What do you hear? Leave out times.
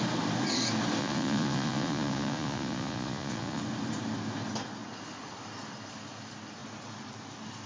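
1966 Chevrolet Impala's engine running.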